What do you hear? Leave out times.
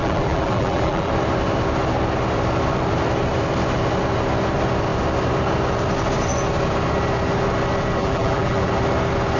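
Steady cabin noise of a 2008 New Flyer D40LFR diesel transit bus under way, heard from the passenger seats: engine drone and road rumble with a constant hum.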